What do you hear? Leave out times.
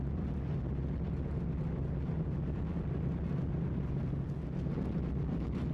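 Running noise of a train heard from inside an old ex-JR West 14-series passenger coach: a steady low hum over the rumble of the wheels on the track.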